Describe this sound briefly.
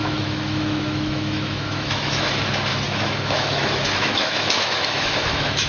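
Building demolition by excavator.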